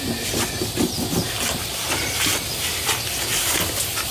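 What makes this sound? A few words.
rooster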